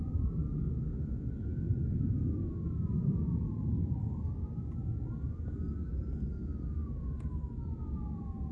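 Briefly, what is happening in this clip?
Outdoor warning siren sounding a test wail.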